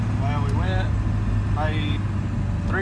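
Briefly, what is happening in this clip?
Steady low drone of a vehicle on the move, heard from inside the cabin, with voices talking over it.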